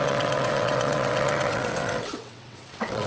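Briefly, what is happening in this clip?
Pegasus industrial sewing machine stitching umbrella cloth, running at a steady speed in three runs.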